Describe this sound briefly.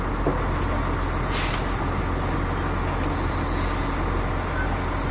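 Heavy diesel truck towing a train of circus trailers driving slowly past.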